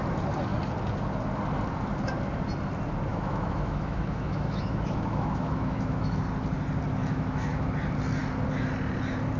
Geese at Gas Works, Wallingford, Seattle, WA, USA - Geese eating grass
About fourty or so Canada Geese pulling up young shoots of grass as they slowly make their way toward me. Boats motoring past, air traffic, a cyclist, crows and various unidentified birds.
Sony PCM D50